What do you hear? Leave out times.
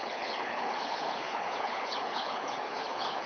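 Steady distant rumble, with small birds chirping briefly again and again on top.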